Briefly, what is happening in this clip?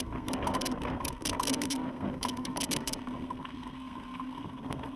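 Mountain bike riding over a rough gravel road, heard through a bike-mounted action camera: constant rattling and clattering from the bike and the camera mount, with many sharp knocks from stones and bumps over a steady drone and rumble of tyres on gravel.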